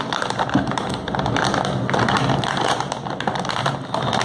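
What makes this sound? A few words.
plastic bag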